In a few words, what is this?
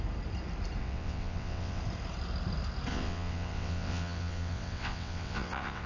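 vehicle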